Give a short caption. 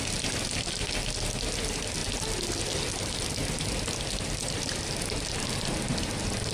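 Rain falling on concrete pavement and broad plant leaves: a steady hiss with many small, sharp drop ticks through it.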